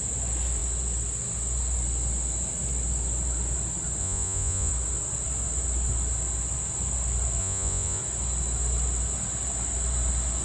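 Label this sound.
insects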